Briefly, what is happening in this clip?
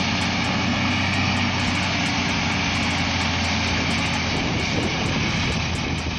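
Heavy diesel truck engine running.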